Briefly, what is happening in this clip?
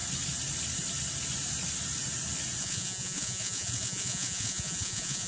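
Bathroom sink tap running steadily.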